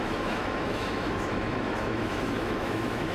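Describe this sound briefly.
Steady, loud rushing background noise of a commercial kitchen's ventilation and equipment.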